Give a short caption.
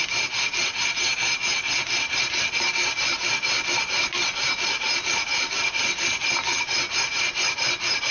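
320-grit sandpaper on a long aluminium levelling beam, stroked rapidly back and forth across the EVO gold fret wire of a guitar neck to level the frets.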